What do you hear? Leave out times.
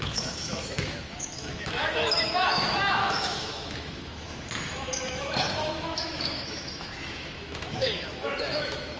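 Basketball game in a large gym: the ball bouncing on the hardwood court again and again, with players' voices calling out over the play.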